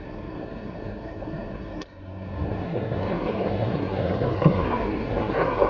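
Tajima TFD-II loader switched on: a sharp click about one and a half seconds in, then a steady machine hum that grows louder with a faint whine rising in pitch as it spins up. A short beep near the end comes as its self-test completes.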